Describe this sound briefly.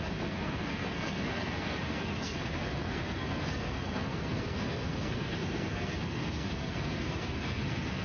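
Union Pacific freight train's cars, mostly covered hoppers, rolling steadily past at close range: a continuous rumble and rattle of steel wheels on rail. A few brief sharp sounds stand out.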